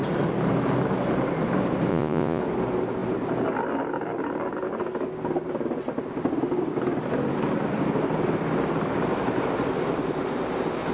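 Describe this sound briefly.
The 1935 Red Lightning Train's Frichs diesel engines running as the train rolls slowly past, with its wheels on the rails.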